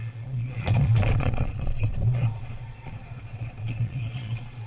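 Ice hockey play around the net: two sharp hits about a second in, followed by skate scraping, over a steady low hum of the arena.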